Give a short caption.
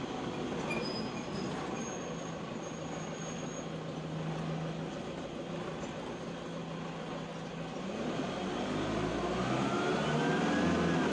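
Cummins ISC diesel engine of a Dennis Dart SLF single-deck bus, heard from inside the saloon while the bus is under way.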